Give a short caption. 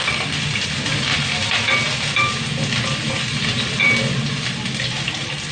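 Food sautéing in a hot stainless steel pan: a steady sizzle, with a wooden spatula scraping and knocking against the pan as it is stirred.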